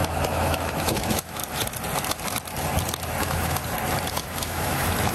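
Butter, brown sugar and honey syrup bubbling and crackling in a pan as it caramelizes, with a low steady hum underneath.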